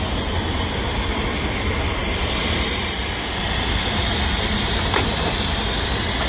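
Steady hiss of steam from a narrow-gauge steam locomotive's safety valve just starting to lift, with a sharp click about four and a half seconds in.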